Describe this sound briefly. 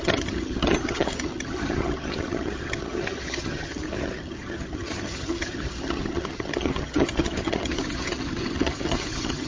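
Mountain e-bike riding down a very muddy trail: tyres rolling and slithering through mud.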